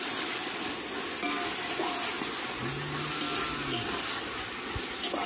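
Onions, tomatoes and green chillies sizzling in hot oil in a metal pot while being stirred with a metal ladle. The ladle scrapes and clinks against the pot a few times.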